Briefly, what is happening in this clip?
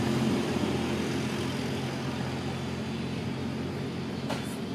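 A motor vehicle's engine running with a steady low hum.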